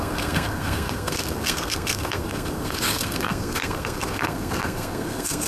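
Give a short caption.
Small metal clicks and scrapes as a nut and tab washer are worked off the rusty shaft of a vintage manual chain hoist.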